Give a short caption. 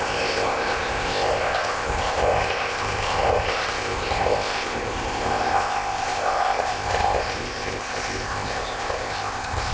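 A handheld percussion massage gun runs steadily while held against a person's back muscles. Its motor gives a constant whine over a low, fast hammering hum.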